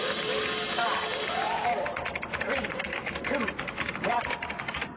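Rapid typing on a computer keyboard, a quick run of key clicks over a background of indistinct voices. The whole soundtrack cuts off abruptly to near silence about half a second before the end.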